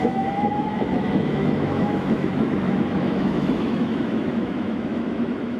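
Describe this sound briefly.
Utsunomiya Light Rail HU300 low-floor tram pulling away and climbing a ramp, its running noise loud and close with a steady high tone and a slowly rising motor whine.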